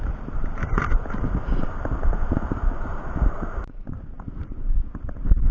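Wind buffeting the camera microphone on a moving moped, a dense, loud rumble and hiss with road and engine noise underneath. The upper hiss drops away suddenly about two-thirds of the way through, leaving the low rumble.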